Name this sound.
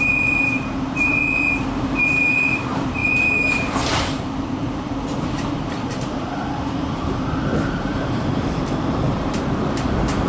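tram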